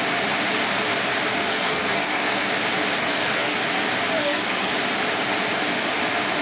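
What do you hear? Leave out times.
Steady rain falling and splashing on a wet street and roofs, an even, unbroken hiss.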